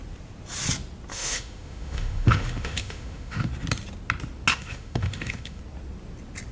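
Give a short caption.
Paper stickers being peeled off their backing and handled on journal paper: irregular short peeling and rustling swishes with pauses between them, and a few sharp ticks.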